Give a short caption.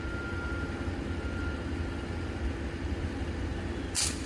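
A vehicle engine idling steadily.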